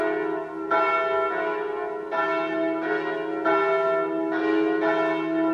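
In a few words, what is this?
church bell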